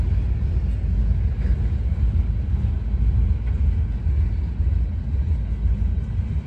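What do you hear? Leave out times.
CSX freight train passing close by.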